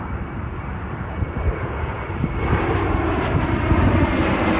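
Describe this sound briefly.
Airbus A320-200 jet airliner passing low overhead on final approach to land.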